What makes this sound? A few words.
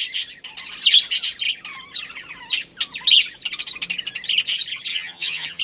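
budgie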